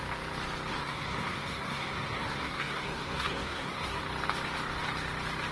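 An engine idling steadily with an even low hum. A few light clicks sound over it, one sharper about three-quarters of the way in.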